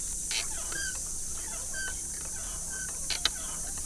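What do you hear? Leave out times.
Bamboo being worked by hand: scattered clicks and knocks as pieces are handled and whittled with a knife, over a steady high drone of forest insects.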